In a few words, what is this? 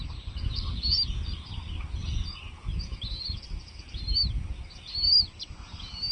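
bird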